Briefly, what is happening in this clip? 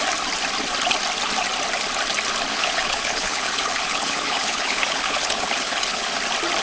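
Steady trickling and splashing of circulating aquarium water, with faint clicks scattered through it.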